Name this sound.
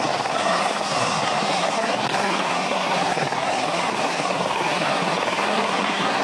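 helicopter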